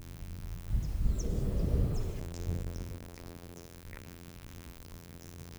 Soundscapes > Nature
Poás Volcano Wildtrack
This ambience was recorded next to the volcano's crater.